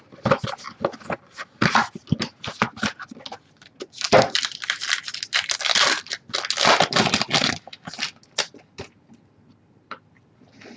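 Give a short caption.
Trading card packaging being torn open and crinkled by hand.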